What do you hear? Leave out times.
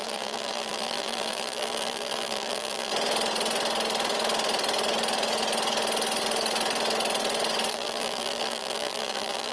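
Steady whirring of an 8mm film projector running, with a constant low hum and hiss and no other sound.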